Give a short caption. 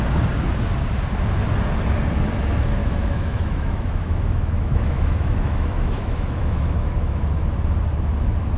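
Street traffic ambience: cars passing on the road, with a steady low rumble underneath.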